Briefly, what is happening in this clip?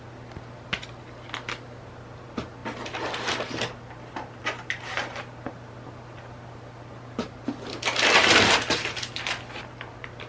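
Plastic food packaging rustling and crinkling as packaged groceries are handled and set down, with scattered light clicks and taps.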